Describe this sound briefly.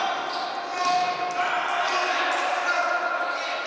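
Players' voices shouting and calling across a reverberant sports hall during a futsal match, with sharp knocks of the ball being kicked and bouncing on the wooden floor.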